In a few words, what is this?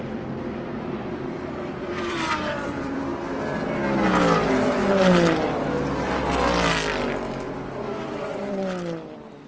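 race car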